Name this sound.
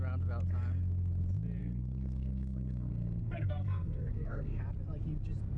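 car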